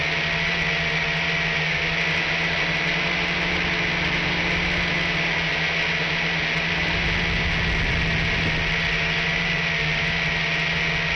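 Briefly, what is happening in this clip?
WLtoys V959 mini quadcopter's brushed motors and propellers whirring steadily, close to the onboard camera's microphone, with a thin high whine that wavers slightly in pitch as the throttle shifts.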